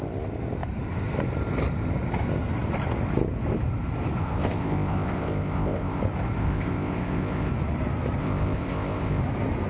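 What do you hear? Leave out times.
Engines of a large column of motorcycles running as they ride slowly past close by, a steady mixed rumble.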